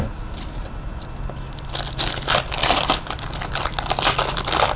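Plastic wrapper of a hockey card pack crinkling while the cards are handled and flipped through, in a run of rustling bursts from about two seconds in until near the end.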